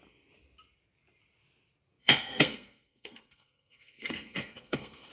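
Kitchenware knocking on a glass mixing dish: a loud clatter a little over two seconds in, then a run of lighter knocks and clicks of a bowl and wire whisk against the glass.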